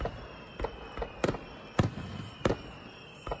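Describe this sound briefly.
Aerial firework shells bursting in a rapid, irregular barrage of loud bangs, each trailing off in echo.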